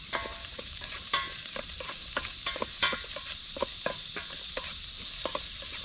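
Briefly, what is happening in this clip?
Garlic, onion and ginger sautéing in hot oil in a pan, a steady sizzle, with a spatula stirring and clicking irregularly against the pan.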